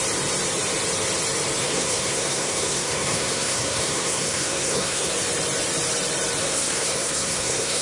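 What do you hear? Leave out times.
Grain grinding mill running steadily under load, grinding material: a loud, even rushing whir with a constant hum underneath, unchanging throughout.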